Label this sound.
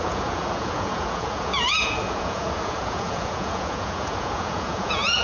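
tawny owl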